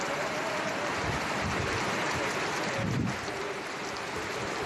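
Heavy rain pouring down on flooded ground and roofs, a steady dense hiss of drops. A brief low thump about two and a half seconds in.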